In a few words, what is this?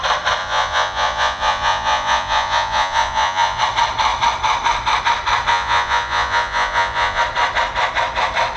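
model locomotive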